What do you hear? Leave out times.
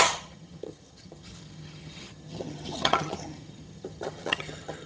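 Handling noises on a wooden drawing board: scattered knocks and clicks, with several longer rustles of masking tape being peeled off the edges of a watercolour sheet.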